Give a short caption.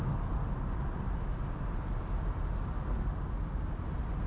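Steady in-cabin road and wind noise of a 2010 Mazda MX-5 NC cruising at an even speed, its 1.8-litre four-cylinder petrol engine running steadily underneath with a faint constant hum.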